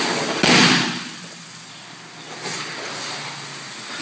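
Two judoka falling onto a judo mat in a yoko wakare sacrifice throw: a brief rustle of gi cloth, then one loud slam of bodies hitting the mat under a second in.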